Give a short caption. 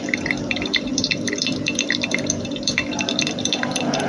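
Hot water pouring in a thin stream from a gooseneck kettle onto the coffee bed in a V60 pour-over dripper, with coffee dripping into the glass server below as irregular small plinks. This is a pulse pour during the brew.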